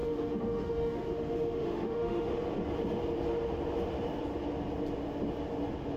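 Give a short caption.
Tokyo Metro 10000 series subway train heard from inside the car as it pulls out of a station into the tunnel.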